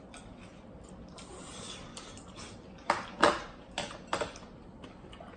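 Tableware sounds while eating: faint clicks of metal chopsticks, then, about three seconds in, a quick cluster of four or five sharper knocks and clatters as chopsticks and a plastic plate are handled and set down on the table.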